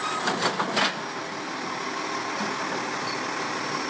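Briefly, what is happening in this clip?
Side-loader recycling garbage truck at work.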